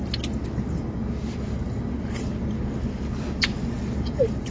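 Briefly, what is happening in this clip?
Steady low hum of a car idling, heard from inside the cabin, with a few scattered soft clicks and mouth sounds of someone eating ice cream with a plastic spoon from a plastic cup.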